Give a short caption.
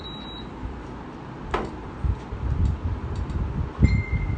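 Cookware being handled on the stove as grilling begins: irregular low knocks and rumbling.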